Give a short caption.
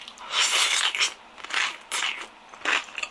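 Close-miked eating sounds: chewing and wet mouth clicks from mouthfuls of black-bean-sauce ganjjajang mixed with rice, in quick succession.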